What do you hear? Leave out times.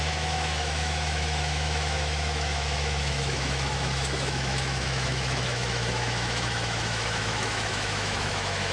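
An old four-wheel-drive jeep's engine running steadily, heard from inside the cab, over the rough rushing noise of its wheels on a wet riverbed.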